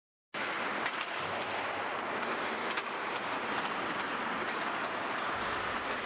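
Ice hockey play in an indoor rink: skate blades scraping the ice and sticks clacking on the puck, with a few sharp clicks over a steady, echoing hiss. It starts after a moment of silence.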